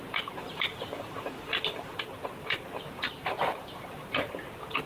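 A metal fork clicking faintly against a ceramic bowl as food is picked up, about a dozen small irregular clicks.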